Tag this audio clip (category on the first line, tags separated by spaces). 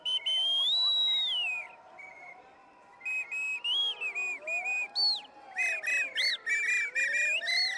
Soundscapes > Urban
streets voices antifascist strike manifestation general brussels demonstration